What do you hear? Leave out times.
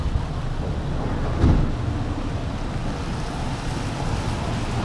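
Street traffic on a rain-wet road.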